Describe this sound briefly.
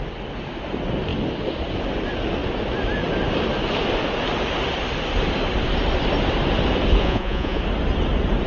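Sea surf and wind on the microphone.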